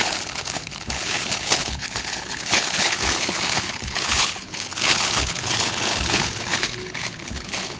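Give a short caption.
Clear plastic wrapping crinkling as it is handled and pulled off a roll of hot stamping foil, a dense crackle throughout.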